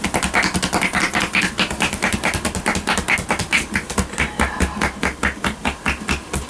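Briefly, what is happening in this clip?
Massage percussion (tapotement).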